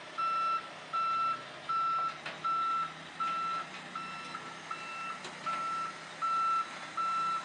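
Heavy-haul truck's reversing alarm beeping in a steady, evenly spaced series, about one beep every three-quarters of a second, over the truck's engine running low underneath.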